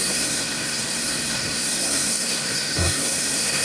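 Smoke evacuator drawing air through its nozzle held next to the skin: a steady hiss, with a soft bump about three seconds in.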